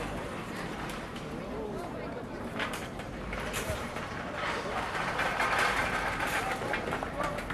am Marktplatz räumen Händler ihre Stände zusammen und verladen sie auf Transporter und LKWs | on the marketplace traders remove their stalls and load them on trucks and vans
Sachsen, Deutschland, European Union